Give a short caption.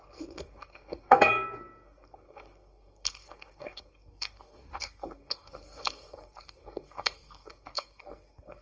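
Close-miked eating by hand: wet chewing, lip smacks and small crunchy bites as curry and rice are eaten with the fingers.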